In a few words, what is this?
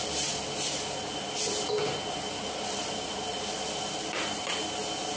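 wok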